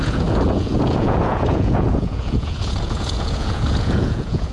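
Wind buffeting the microphone of a mountain bike descending a dirt trail, with its knobby tyres crunching and skidding over loose dirt and small stones.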